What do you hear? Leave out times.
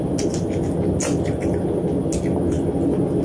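A person chewing and lip-smacking close to the microphone while eating by hand, with wet squishy mouth sounds and sharp irregular clicks.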